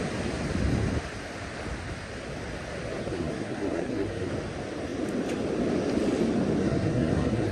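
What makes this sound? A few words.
surf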